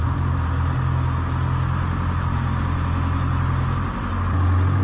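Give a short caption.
Diesel tractor engines running.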